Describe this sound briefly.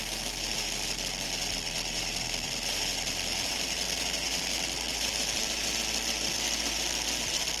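Small electric motor driving a 3D-printed plastic gearbox and front differential, the gears whirring steadily as the front wheel spins.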